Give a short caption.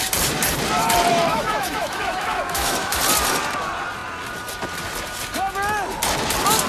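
Rifle gunfire in a firefight: many shots in rapid, irregular volleys, going on without a break, with men shouting over it.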